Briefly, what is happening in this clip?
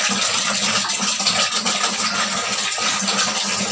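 Water poured in a steady stream from a plastic jug into a bucket drinker.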